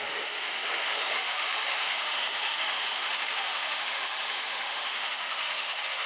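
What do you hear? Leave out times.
Electric drill running, its bit boring a hole into the top of a styrofoam craft pumpkin.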